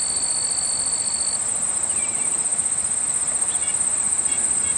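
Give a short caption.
Insects stridulating.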